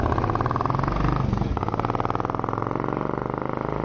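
Royal Enfield Classic 350 Reborn's single-cylinder engine pulling away through an aftermarket K Indori exhaust on the stock bend pipe, with a loud, open-sounding, rapid exhaust beat. There is a brief dip about one and a half seconds in before the beat carries on.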